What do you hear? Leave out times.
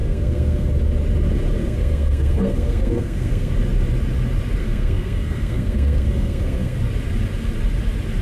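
A car driving on a snow-covered road: a steady low rumble of engine and tyres, with a faint knock or two along the way.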